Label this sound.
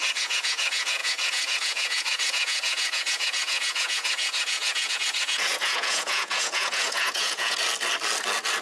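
bamboo sawing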